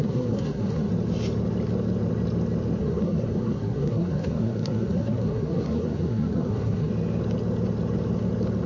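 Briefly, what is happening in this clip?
Steady low hum of a bass boat's motor running, with a few light clicks.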